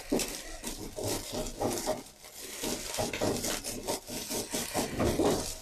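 Slotted spatula scraping and chopping scrambled egg against the bottom of a non-stick frying pan in repeated, irregular strokes, breaking the egg into small pieces. The strongest strokes come a little past the middle.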